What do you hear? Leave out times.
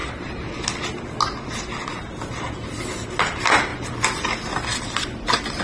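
Fingers handling and picking open a small cosmetics box: scattered light clicks, scrapes and rustles.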